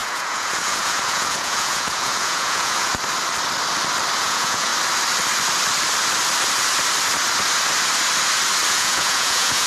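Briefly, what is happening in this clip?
Flower pot (anar) firework fountain burning with a loud steady hiss.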